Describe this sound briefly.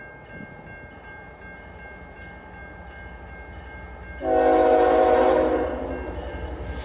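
Nathan K5HL five-chime horn on an approaching GE Evolution-series diesel locomotive.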